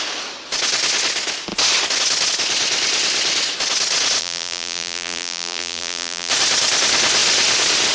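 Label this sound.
gunfire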